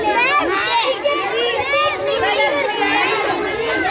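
A crowd of children chattering, many voices overlapping.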